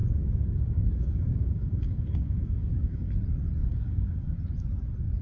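Low, uneven rumble of wind buffeting the microphone, steady throughout.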